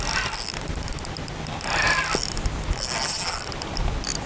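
Spinning reel being wound in, its gears and handle whirring and ticking in several short spurts with pauses between, as a hooked fish is reeled in.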